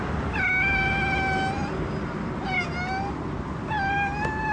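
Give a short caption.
Domestic cat giving several soft, bending meows while watching birds through a window.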